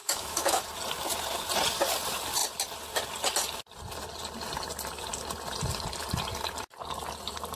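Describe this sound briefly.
Tap water running in bursts into a steel pot.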